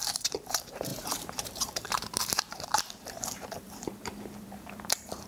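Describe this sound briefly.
Close-up crunching and chewing of cola space candy: a dense, irregular run of sharp crunches and crackles.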